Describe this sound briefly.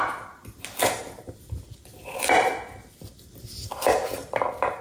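Chef's knife cutting through raw carrots and knocking on a wooden cutting board.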